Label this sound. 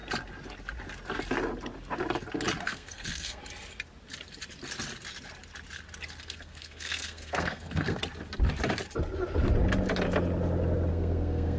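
paper wrapper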